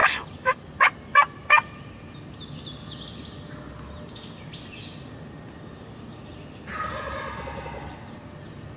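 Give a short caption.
Wild turkeys calling.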